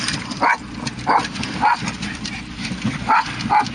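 Yorkshire terriers yapping: five short high barks, three about half a second apart, then a pause and two more close together.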